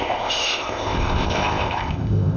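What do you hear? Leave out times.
Underwater sound of a scuba dive through the camera housing: a diver's regulator breathing and bursts of exhaust bubbles over steady water rumble.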